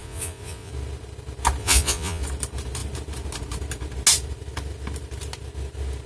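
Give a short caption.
Light clicks and taps of screws and small tools being handled on a laptop's plastic underside while its base screws are put back, with three sharper clicks.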